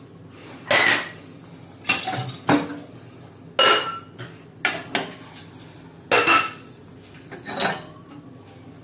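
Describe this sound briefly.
Glass tumblers, reused Nocilla jars, clinking one after another as they are tapped or handled on a wire shelf.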